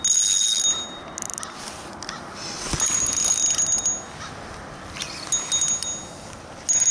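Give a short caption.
Spinning reel sounding in short bursts, each a thin ringing whine, as a hooked largemouth bass is fought and reeled in on light line.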